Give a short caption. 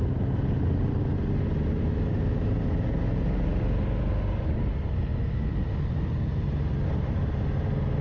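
Motorcycle engine running steadily while riding at road speed, with wind rushing over the bike-mounted camera's microphone.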